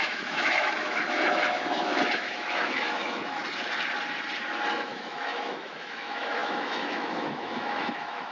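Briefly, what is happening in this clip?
Eurocopter AS365 Dauphin twin-turbine helicopter lifting off and climbing away, running loud and continuous with the level swelling and dipping as it passes.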